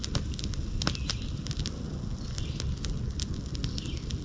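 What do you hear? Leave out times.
Wood fire crackling, with dense irregular clicks throughout.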